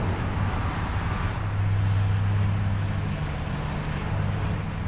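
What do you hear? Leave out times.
Street ambience of road traffic, a steady low rumble.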